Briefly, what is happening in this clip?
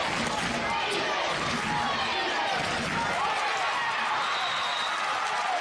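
Basketball dribbled on a hardwood gym floor.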